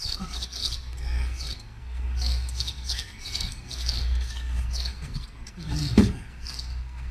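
Small birds chirping repeatedly over a low steady rumble, with a single sharp knock about six seconds in.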